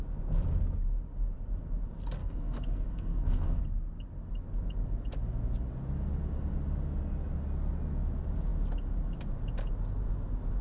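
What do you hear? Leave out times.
Toyota Kijang Innova's 2.4-litre four-cylinder turbo diesel (2GD-FTV) and road noise while driving.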